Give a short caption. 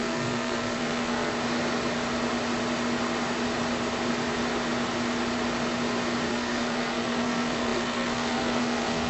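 Steady hiss and a constant low hum, with no distinct sounds: room tone.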